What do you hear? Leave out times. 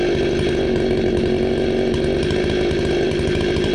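Chainsaw idling steadily.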